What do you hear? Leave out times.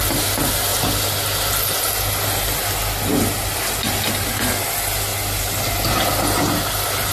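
Saucepan of oil sizzling steadily as french fries deep-fry, with scattered clicks and taps of a slotted spoon against the pan and plate as fries are lifted out of the oil.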